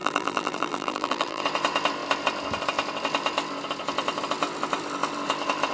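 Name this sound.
scooter engine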